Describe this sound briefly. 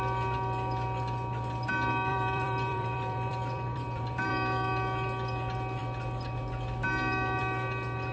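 Howard Miller 612-365 triple chime mantel clock striking the hour on its chime rods.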